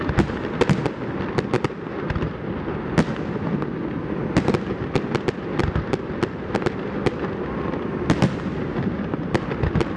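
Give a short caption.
Aerial fireworks display: many shells bursting in quick succession.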